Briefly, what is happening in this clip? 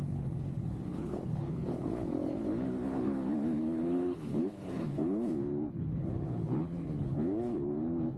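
MX2 motocross bike engine revving hard under racing load, its pitch climbing and dropping over and over as the throttle opens and closes through corners and straights, heard from the rider's helmet.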